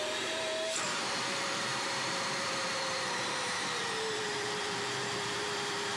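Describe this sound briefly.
Scarlett SC-280 1600 W bagless vacuum cleaner running.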